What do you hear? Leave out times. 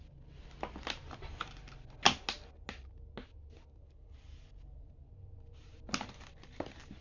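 Plastic wrapping around a multipack of wafer bars crinkling and clicking as fingers press and handle it, with irregular crackles.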